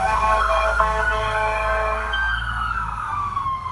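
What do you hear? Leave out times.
Emergency-vehicle sirens from a passing fire engine and other parade vehicles.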